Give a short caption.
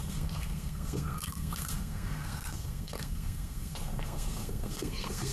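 Close-miked chewing of a crunchy chocolate-and-almond-coated ice cream bar.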